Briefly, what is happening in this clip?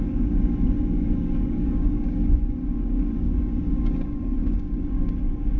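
Boeing 767 jet engines at takeoff power heard from inside the cabin, over the rumble of the takeoff roll.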